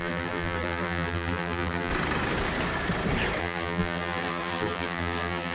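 A GAZelle Next light box truck's engine running steadily close by.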